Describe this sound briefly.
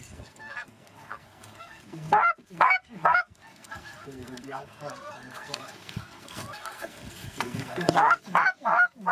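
Canada goose honking: loud short honks in clusters.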